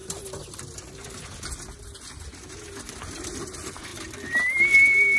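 Domestic pigeons cooing softly in the loft. About four and a half seconds in, a long, steady, high whistled note starts and is the loudest sound.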